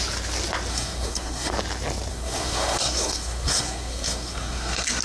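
Scattered light clicks and knocks of small parts and tools being handled on a workbench, the sharpest just after the start and a cluster near the end, over a low steady hum.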